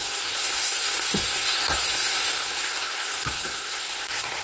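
Marinated chicken leg pieces sizzling as they fry in a pan, a steady hiss while the pieces are turned, with two sharp clicks, one about two seconds in and one about three and a half seconds in.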